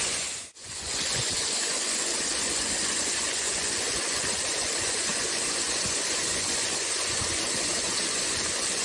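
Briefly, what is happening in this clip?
Small stream water rushing over a little cascade and riffle into a shallow pool.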